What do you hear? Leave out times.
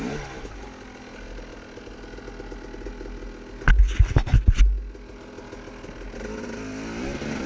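Dirt bike engine revving up and falling back in repeated bursts of throttle at low speed over rocks.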